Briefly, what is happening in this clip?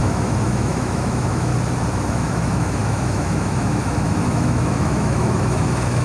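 Steady low hum with an even hiss over it: the constant background noise of the room, unchanging throughout.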